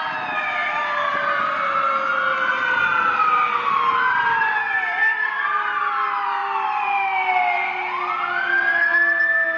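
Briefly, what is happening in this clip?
Fire apparatus sirens.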